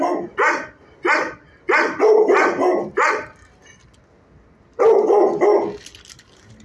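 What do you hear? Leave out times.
Shelter dogs barking.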